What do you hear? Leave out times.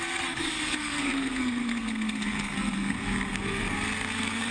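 A Legend car's Yamaha 1200 cc four-cylinder motorcycle engine running at racing speed, heard from inside the cockpit.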